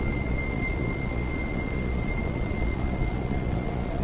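Steady high pure tone held throughout, with a second, lower pure tone coming in about three seconds in, over a steady low background hum: sustained sine tones of an ambient meditation soundtrack.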